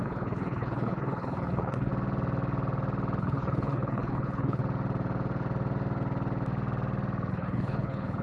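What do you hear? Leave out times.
Motorized bangka (bamboo-outrigger boat) engine running steadily underway, a loud, even, low-pitched engine note.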